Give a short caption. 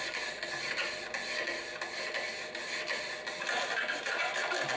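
Long rubber modelling balloons squeaking and rasping as they are rubbed and stroked, heard played back over a hall's speakers.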